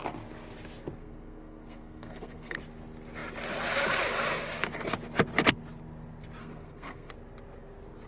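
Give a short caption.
Hands working in a hatchback's cargo area.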